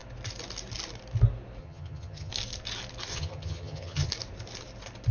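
Shiny trading-card pack wrappers crinkling and tearing as packs are ripped open by hand, with three dull thumps among the crackle.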